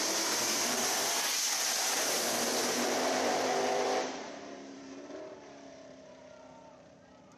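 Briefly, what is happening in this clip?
Drag race car engines at full throttle.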